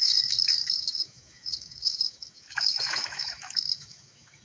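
Spinning reel being cranked with quick, fine clicking in three spells as a hooked fish is reeled in, with a splash of the fish at the surface about three seconds in.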